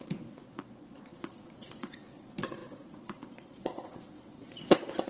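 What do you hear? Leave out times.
Tennis balls being struck with rackets and bouncing on the court: a string of sharp, irregularly spaced pops.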